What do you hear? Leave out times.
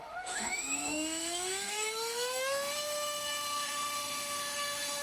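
NTM Prop Drive 2836 2200 kV brushless motor spinning a 7x5 APC electric propeller on a 3S battery in a full-power thrust-test run.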